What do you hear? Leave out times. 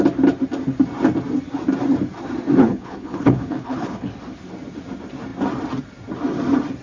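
Hand-worked rubbing and scraping strokes against the cold wax and oil surface of a painting on a cradled panel.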